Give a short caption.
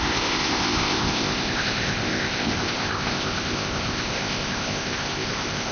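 Water running steadily into a koi pond: an even, unbroken rush of splashing water, with a faint steady hum underneath.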